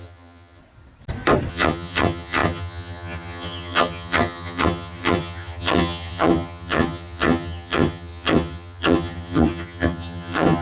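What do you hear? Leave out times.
Hammer driving nails into a timber roof frame.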